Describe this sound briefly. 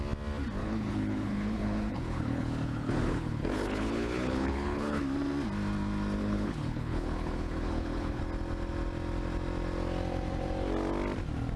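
Husqvarna 701 Supermoto's single-cylinder four-stroke engine accelerating up through the gears. The pitch climbs and drops back at each upshift, holds steady while cruising.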